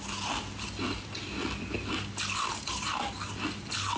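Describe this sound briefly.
A person biting and chewing chunks of packed, snowy ice close to the microphone: irregular, repeated crunches.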